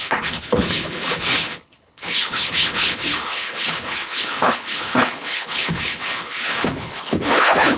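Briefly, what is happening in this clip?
A scrub sponge scouring the bottom and sides of an artificial-wood kitchen drawer in uneven back-and-forth strokes.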